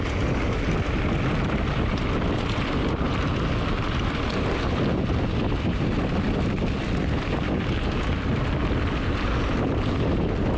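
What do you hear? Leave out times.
Wind buffeting the microphone over a steady rumble of mountain-bike tyres rolling on a gravel road.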